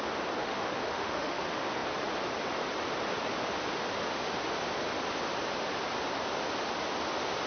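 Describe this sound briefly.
Wind blowing steadily through trees, an even rushing noise without distinct gusts.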